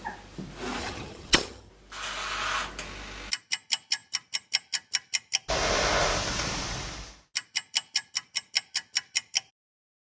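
Handling knocks and a sharp click, then the mechanical timer dial of a Zojirushi toaster oven clicking rapidly, about six clicks a second. The clicks are broken by a hiss lasting under two seconds and stop shortly before the end.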